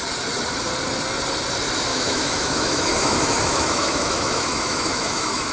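Steady rushing noise of wind and road on a moving action camera while riding along a road, with no clear engine note.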